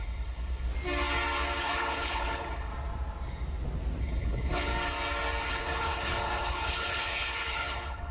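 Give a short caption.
Diesel locomotive air horn sounding a chord in four blasts, long, long, short, long: the standard signal for a grade crossing ahead.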